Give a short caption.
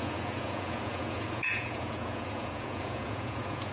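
Rice frying in a skillet with a steady sizzle as a spatula turns it over.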